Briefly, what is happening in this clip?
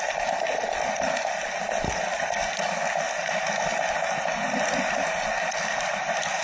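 Underwater reef ambience heard through an action camera's waterproof housing.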